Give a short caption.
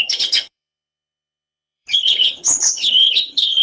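Male brown-chested jungle flycatcher singing in a cage.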